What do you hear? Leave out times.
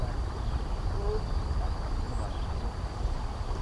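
Wind buffeting the microphone, with a faint, steady high-pitched insect trill behind it.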